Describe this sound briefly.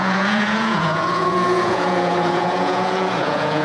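Two race cars accelerating hard side by side down a drag strip from a rolling start. Their engines rise in pitch and drop back at each upshift.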